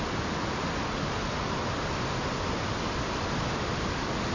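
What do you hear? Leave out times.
Steady roar of rushing water from a fast river or waterfall, an even noise with no let-up.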